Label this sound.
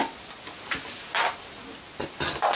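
helmet handling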